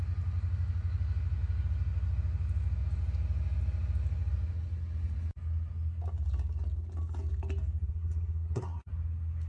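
Steady low rumble. In the second half come light clicks and taps as onion petals are tipped from a steel bowl into the curd marinade and capsicum pieces are dropped in.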